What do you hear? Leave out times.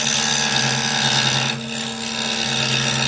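Wood lathe motor running with a steady hum and whine while a hand-held turning chisel cuts a spinning padauk spindle.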